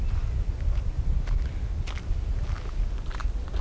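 Footsteps on a sandy, stony dirt track, a short step sound about every half second, over a steady low rumble on the microphone.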